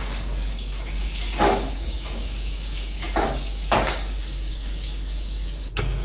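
Metal spoon stirring food frying in a pan on a gas stove: several sharp clinks against the pan over a steady sizzle.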